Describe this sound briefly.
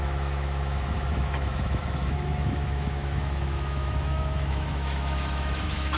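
John Deere 24A skid steer's engine running steadily at working speed.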